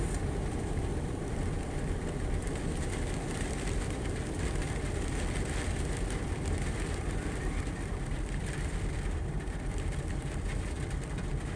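Steady rain, with wind rumbling on the phone's microphone and a fine patter of drops.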